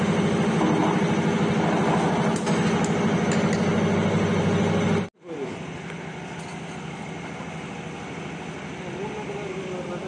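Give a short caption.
Steady machine drone of a running air compressor, with air hissing through the hose chuck as a scooter tyre is inflated.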